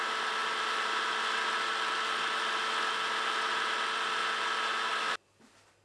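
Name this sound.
blender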